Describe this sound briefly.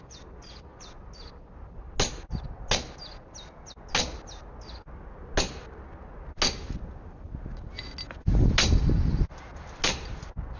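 Hammer blows on a hand-held steel stamp, punching maker's marks into a forged flint striker on the anvil.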